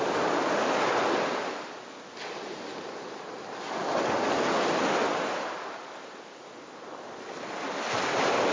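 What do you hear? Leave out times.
Ocean waves washing in.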